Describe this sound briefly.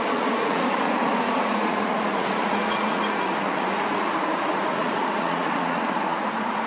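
City street traffic.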